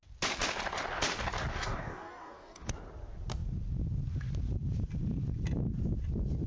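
Break-action over-under shotgun fired at a clay target: two sharp reports less than a second apart about half a second in, each trailing off in an echo. Then a few sharp clicks and a steady low rumble.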